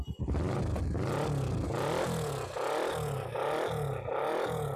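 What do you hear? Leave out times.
Kawasaki Ninja 650 parallel-twin engine running through a full header system and a replica Akrapovič R9 carbon muffler held on by hand.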